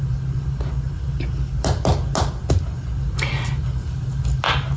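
A long-coat miniature dachshund puppy chewing on a toy: scattered sharp clicks of its teeth, three close together about two seconds in and a louder one near the end, over a low steady hum.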